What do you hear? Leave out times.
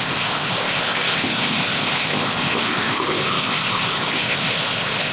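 Water from a kitchen tap splashing into a plastic bowl of garlic chive stems as they are washed by hand.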